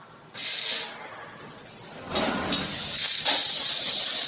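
Fiber laser cutting machine's head blowing assist gas as it cuts stainless steel sheet, heard as a hiss. A short hiss comes about half a second in, then a loud steady hiss starts a little past two seconds in, loudest around three seconds.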